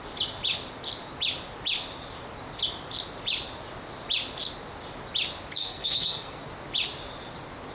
達保農場, 達仁鄉, Taitung County - Entrance in mountain farm
early morning, Bird cry, Stream sound, Entrance in mountain farm